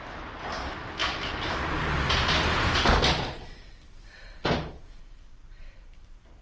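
A rising rush of noise ending in a door slamming shut about two and a half seconds in, followed by a second, softer thud nearly two seconds later.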